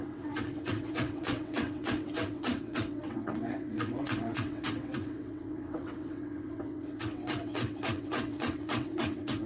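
Kitchen knife slicing a leek into strips on a wooden cutting board: runs of quick knocks of the blade against the board, about three a second, with a lull around the middle.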